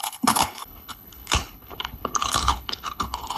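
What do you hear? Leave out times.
Close-miked chewing of crisp crackers and cookies: loud, irregular crunches in clusters.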